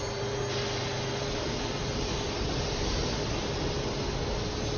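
The twin MiG-21 jet engines of the Big Wind well-fire extinguisher running at full throttle, blasting water-laced exhaust at a burning oil well. A loud, steady rushing noise, with a steady mid-pitched tone that holds for most of it and fades near the end.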